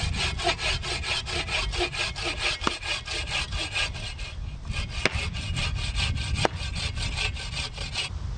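Hand bow saw cutting through a log on a wooden sawbuck in quick, even strokes, about five a second, with a short break about four and a half seconds in; the sawing stops near the end. A few sharp clicks come through the strokes.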